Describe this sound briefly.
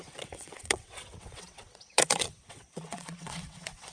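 Plastic bottles and string being handled.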